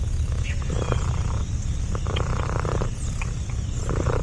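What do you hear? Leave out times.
Domestic cat purring steadily.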